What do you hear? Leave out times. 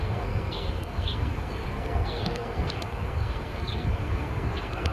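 Small birds chirping in short, repeated calls over a low, steady rumble.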